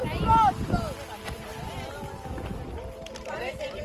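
Children shouting and squealing excitedly as a child slides down a wet plastic banner. The shouts are loudest in the first second and come again near the end, over a low rumbling noise in the first second.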